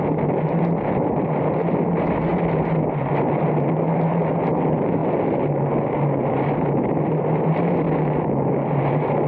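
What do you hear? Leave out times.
Wind buffeting the camera microphone and water rushing past a hydrofoil board riding at speed, over a steady low hum that wavers slightly.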